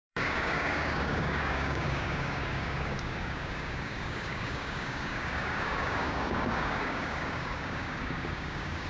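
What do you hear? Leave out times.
Road traffic on a multi-lane highway: a steady rush of cars and motorbikes with a low engine rumble, swelling as vehicles pass.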